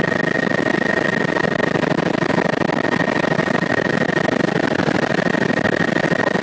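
Helicopter in flight heard from on board: a steady rush of engine and rotor noise with a constant high-pitched whine and a lower steady hum over it.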